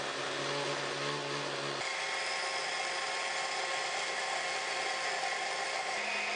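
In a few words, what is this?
blender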